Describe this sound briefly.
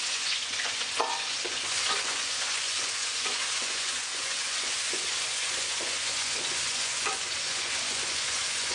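Freshly added sliced red onions sizzling steadily in hot oil with cumin seeds in a wok. A wooden spatula stirs them, knocking lightly against the pan now and then.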